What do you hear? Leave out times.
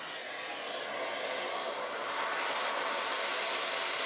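Vacuum cleaner running, its metal suction tube sucking drilling dust out of a freshly drilled hole in the wall.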